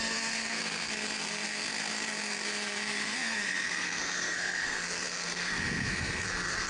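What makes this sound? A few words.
RC car engine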